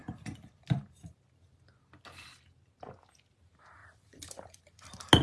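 Scattered small clicks and handling noises as a hand moves things about on a craft desk, with one sharper tap near the end.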